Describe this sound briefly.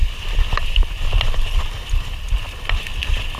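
Mountain bike ridden along a dirt trail: wind buffeting the microphone and the rattles and knocks of the bike over bumps.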